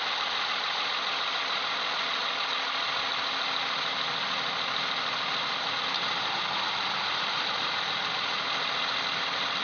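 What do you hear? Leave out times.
2015 Toyota Highlander engine idling with the hood open, a steady running sound with a constant hum.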